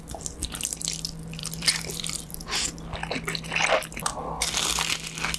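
Close-miked eating sounds: spicy fire noodles slurped and chewed, with crunchy bites in a dense, irregular run of wet and crisp noises.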